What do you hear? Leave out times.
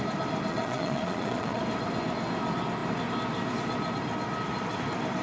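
Class 66 diesel-electric freight locomotive with its two-stroke V12 engine, hauling cement wagons past.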